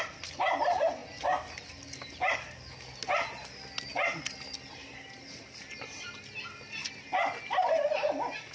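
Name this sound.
dog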